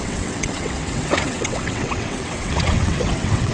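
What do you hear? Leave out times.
Small spinning reel being cranked, with a run of light clicks, as a small bass is played in on light line, over a steady hiss of outdoor noise with light water movement.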